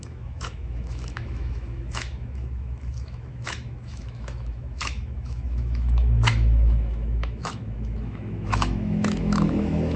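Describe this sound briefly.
Slime being kneaded and poked by hand: a run of sticky clicks and crackles over dull, squishy presses.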